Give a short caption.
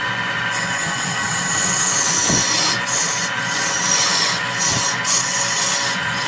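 A wood lathe spinning a redwood vase blank while a hand-held gouge cuts it: a steady hissing, scraping cut with wavering high squealing tones, breaking off briefly many times as the tool leaves the wood, over the lathe's steady hum.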